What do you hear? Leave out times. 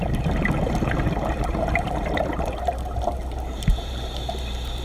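A scuba diver breathing underwater.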